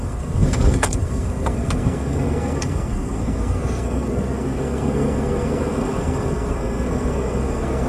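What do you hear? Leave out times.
Car engine and tyre noise heard from inside the cabin as the car picks up speed from walking pace on a rough village road.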